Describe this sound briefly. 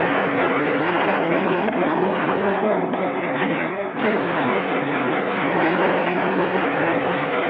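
Dense, continuous battle gunfire, a steady unbroken roar without separate shots standing out, on an old narrow-band film soundtrack.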